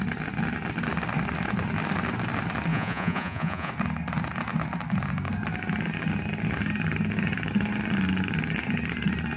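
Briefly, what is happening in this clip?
Fireworks barrage: many effects firing at once make a continuous loud roaring whoosh.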